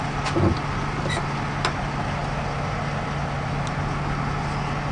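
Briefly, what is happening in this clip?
Kenworth T680 semi-truck's diesel engine idling steadily, with a few short clicks and knocks as the trailer air-line couplings (glad hands) are handled.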